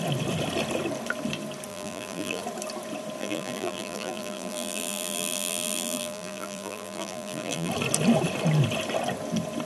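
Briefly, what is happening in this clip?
Scuba diver breathing underwater through a regulator.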